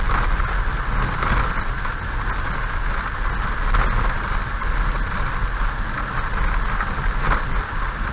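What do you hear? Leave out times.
Car driving slowly on a gravel road, heard from inside the cabin: a steady hiss of tyres on gravel over a low engine and road rumble, with occasional small ticks.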